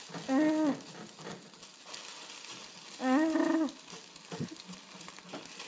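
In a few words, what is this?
frying pan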